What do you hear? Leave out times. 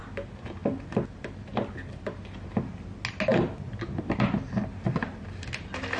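Water pouring from a plastic gallon jug into a plastic baby bottle.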